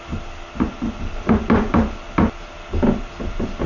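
Fingers pressing a crumbly pecan crust into a ceramic baking dish: a run of irregular soft knocks and taps as fingertips strike the dish, the loudest a little under halfway through.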